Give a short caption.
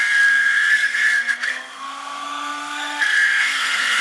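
Performax plunge router mounted in a router table, its 1/4" solid carbide downcut spiral bit cutting a circle through 3/4" MDF: a loud, steady high-pitched motor whine with cutting noise.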